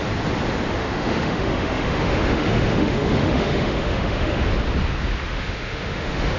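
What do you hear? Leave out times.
Rough sea surf breaking and washing over the rocks of a jetty, swelling and easing with each wave, with wind buffeting the microphone.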